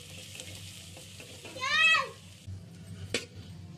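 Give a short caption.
Chopped onions frying in oil in an aluminium pot, a steady sizzle, while a metal slotted spoon stirs them, scraping and tapping against the pot with a few short squeaks.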